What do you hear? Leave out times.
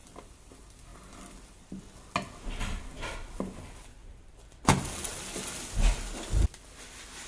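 Cooking in a nonstick frying pan.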